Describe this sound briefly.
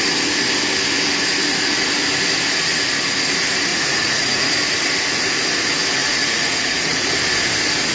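Horizontal band sawmill blade sawing lengthwise through a padouk log: a loud, steady hiss and whine of the running blade and its drive, with several high steady tones.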